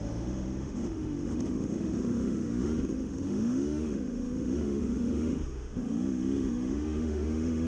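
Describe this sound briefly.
Dirt bike engine idling.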